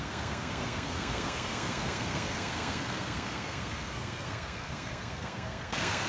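Steady rushing noise of sea surf and wind, with a low rumble of wind on the microphone. About five and a half seconds in it switches abruptly to a brighter, hissier wash of breaking waves.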